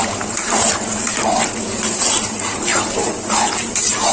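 A metal spatula stirring chickpeas in watery masala gravy in a metal kadai, just after hot water has gone in. The liquid sloshes with each stroke, about two strokes a second, over a steady hiss from the bubbling gravy.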